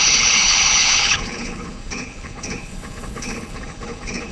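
Onboard audio of a small rocket in space, picked up through its metal body: a steady hiss that cuts off abruptly about a second in, then faint mechanical ticks about twice a second.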